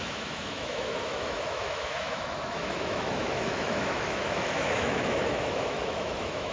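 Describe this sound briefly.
Ocean surf washing onto a beach.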